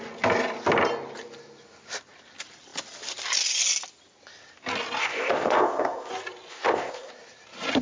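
Metal clanks and knocks, some ringing on briefly, with a short rasping burst about three seconds in, as the lid of an underground utility vault is unbolted with a cordless impact wrench and lifted off.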